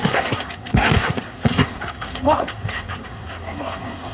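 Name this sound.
trampoline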